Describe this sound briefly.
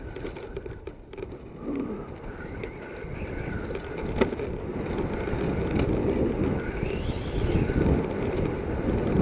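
Wind buffeting the microphone and tyres rolling over a dirt trail.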